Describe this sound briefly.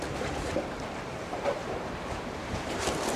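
Steady noise of wind and lapping fjord water, with a low rumble underneath and a few short, sharp slaps scattered through it.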